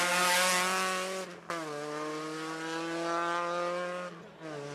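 Rally car engine running hard at high revs through a bend, with a sharp break in the sound about a second in before the engine picks up again and holds high revs.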